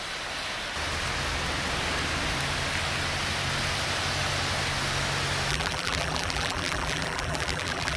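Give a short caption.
Traffic driving through a flooded street: a steady rushing wash of water and tyre noise.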